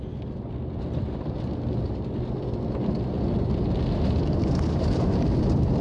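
Road and engine noise inside a moving car, growing steadily louder as the car picks up speed. Light rain ticks on the windshield while the wipers run.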